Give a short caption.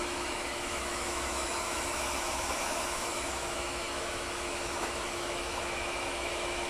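Lydsto W2 robot vacuum running on a tile floor: a steady suction whir with a constant hum underneath.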